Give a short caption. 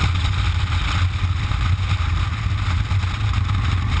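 Cruiser motorcycle engine running steadily while riding, heard over a constant rush of wind on the mic.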